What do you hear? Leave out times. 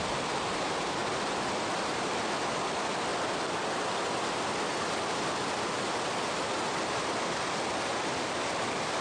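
Spring-fed stream feeding the Jordan River, its fast white water rushing and splashing over rocks in a steady, loud rush.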